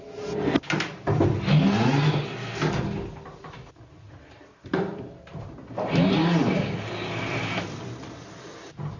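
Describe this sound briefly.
Broken Brose mid-drive motor of an electric cargo bike whirring up and falling away in about four separate bursts as the crank is turned. The motor is defective, which the owner puts down to its internal drive belt being weak under high torque.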